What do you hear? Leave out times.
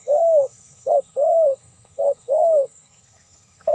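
Spotted dove cooing: phrase after phrase of low, arched coo notes in quick succession.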